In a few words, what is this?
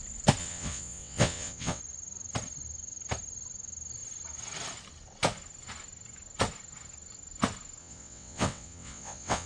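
chopping tool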